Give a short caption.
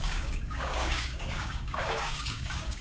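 Sea waves washing and surging.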